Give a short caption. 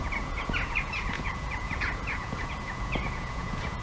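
Small birds chirping: many short, quick, falling notes scattered throughout, over a steady low rumble.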